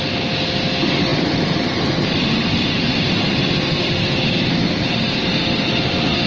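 Steady machinery noise, an even hiss with a faint hum.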